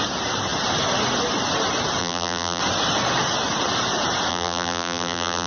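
Muddy river in flood rushing and churning in torrents, a steady rush of heavy water with no breaks.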